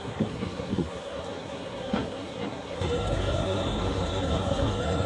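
Choshi Electric Railway 22000-series electric car, ex-Nankai, standing with its onboard equipment running: a steady low hum with a thin high whine, and a couple of light clicks about two seconds in. The hum grows louder about three seconds in.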